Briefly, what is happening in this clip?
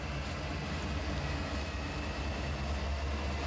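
Freight train passing: a steady diesel locomotive rumble and the rolling noise of wheels on rail.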